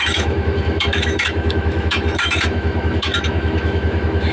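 A 1500 HP 2600-series diesel locomotive engine idles with a steady, pulsing low throb. Over it come repeated sharp metal clinks and knocks from hand work on the coupling gear between the locomotive and the next vehicle.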